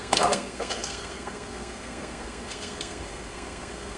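Hands handling tools and small wire and tubing on a workbench: a short clatter about half a second in, then faint light rustling and ticking over a steady low room hum.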